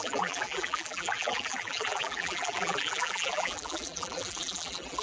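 Hot-spring bath water trickling and splashing: a dense, steady patter of small splashes.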